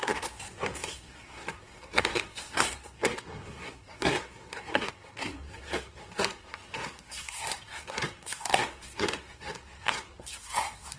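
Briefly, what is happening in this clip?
A person biting and chewing ice cubes.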